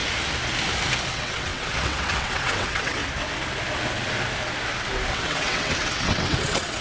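Model trains running on a home layout: a steady rushing, hissing noise with a faint low hum underneath.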